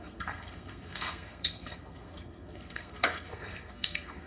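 Cooking pots and utensils clinking and knocking at irregular moments, the sharpest knocks about one and a half seconds in and again a little later.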